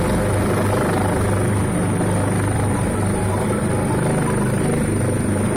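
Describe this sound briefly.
Helicopter running loud and steady at close range, a dense rotor-and-engine noise with a thin high whine held over it.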